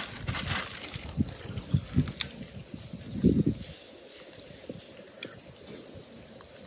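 Steady high-pitched insect chorus, with a few soft low thumps from handling close by.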